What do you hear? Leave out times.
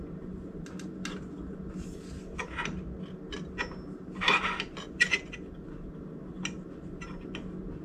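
Light metallic clicks and scrapes of a steel square and the belt grinder's steel tool rest being handled and set against the platen.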